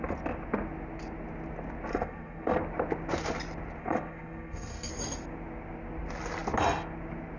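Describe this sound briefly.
Stainless steel spoons and forks clinking against one another and against a metal cutlery case as they are handled and put into its slots: scattered separate clinks.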